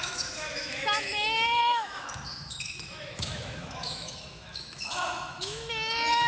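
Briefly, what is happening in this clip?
Basketball game play with the ball bouncing and players calling out.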